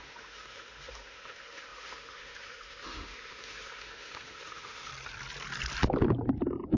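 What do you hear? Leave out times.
Water swirling and splashing in a homemade hydrocyclone made from a Weber kettle bowl, a steady hiss.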